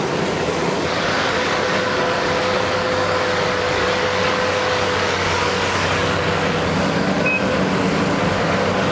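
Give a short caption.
LOVOL RG108 combine harvester running steadily as it cuts and threshes rice, a loud, even machine hum with several constant tones.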